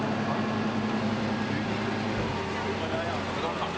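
Lamborghini Gallardo's V10 engine idling steadily, with voices faintly over it.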